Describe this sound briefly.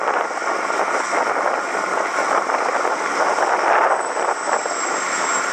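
Wind rushing over the microphone of a bicycle in motion, a steady noisy rush with constant small buffets.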